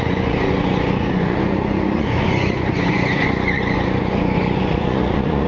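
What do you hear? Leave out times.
Go-kart engine heard close from the kart itself, its pitch rising and falling as it accelerates out of and lifts into corners.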